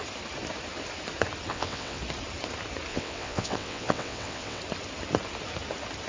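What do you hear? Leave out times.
Steady rain falling on dense leafy plants: an even hiss with many sharp, separate drips landing on the leaves.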